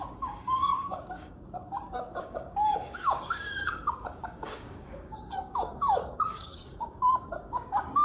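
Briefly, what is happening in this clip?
Puppy whining and whimpering in bouts of short, high, wavering cries.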